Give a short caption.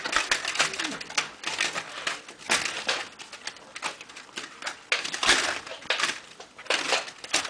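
Vertical blind slats clattering and knocking against one another as a baby bats at them: a busy, irregular run of clicks and rattles.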